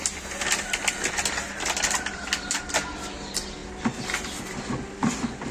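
Crinkling and small sharp clicks of a pesticide powder sachet and the plastic backpack sprayer's lid being handled, with a bird calling faintly in the background.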